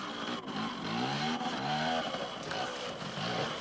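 Small trials motorcycle engine revving up and down, its pitch rising and falling several times as the rider works the throttle through the course.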